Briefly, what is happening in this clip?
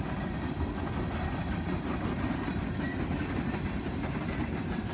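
Freight train of Reading & Northern open-top hopper cars rolling steadily past, with the wheels clacking over the rail joints.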